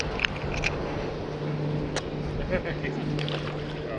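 A steady low engine hum, with scattered small clicks and rustles of handling close to the microphone.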